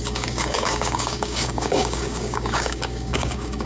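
Small kraft-paper package handled and opened by hand: light paper crinkling and rustling with a few soft clicks.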